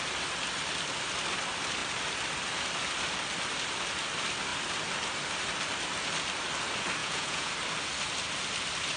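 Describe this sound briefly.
Hail and heavy rain pelting down in a dense, steady hiss.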